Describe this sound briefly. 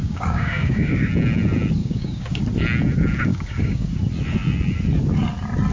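Wild animals calling: short, high, wavering cries in about five bouts, over a steady low rumble.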